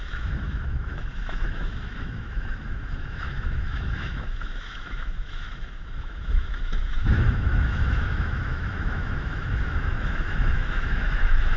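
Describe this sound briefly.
RS100 sailing dinghy under way: wind buffeting the action camera mounted on board over the rush and slap of water along the hull.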